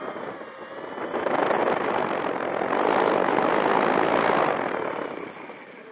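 Brushless electric motor and propeller of an E-flite Air Tractor 1.5m RC plane taxiing, heard from an onboard camera. The motor whine rises in pitch as the throttle comes up. About a second in, loud propeller wash rushes over the microphone for around four seconds, then it eases back to the motor whine near the end.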